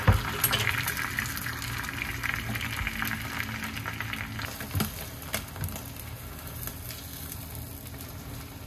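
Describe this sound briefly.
Food sizzling in a frying pan as it is stirred, a steady hiss broken by utensil clicks.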